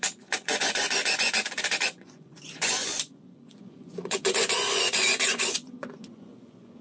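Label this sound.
cordless drill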